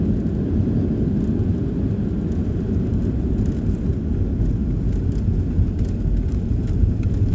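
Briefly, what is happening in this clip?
Cabin noise of a Boeing 737 Next Generation airliner touching down and rolling out.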